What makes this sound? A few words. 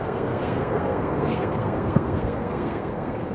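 ambient noise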